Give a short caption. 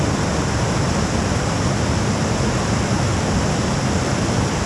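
Small mountain-creek waterfall heard up close: water rushing and splashing over rocks in a steady, unbroken rush.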